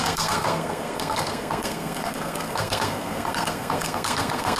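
Typing on a laptop keyboard: a run of irregular key clicks.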